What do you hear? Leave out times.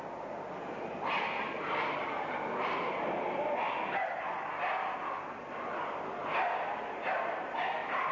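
Staffordshire Bull Terriers barking over and over, several at once, so the barks overlap without a break.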